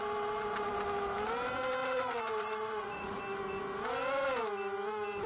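DYS BE1806 brushless motors and 5045 propellers of an FPV260 quadcopter whining, heard through the craft's onboard camera. The pitch rises and falls twice with throttle changes, then drops sharply and stops near the end.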